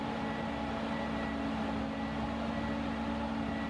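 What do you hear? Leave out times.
Sandvik DX680 drill rig's Caterpillar C7 inline-six diesel engine idling steadily, with a faint high whine above the engine note.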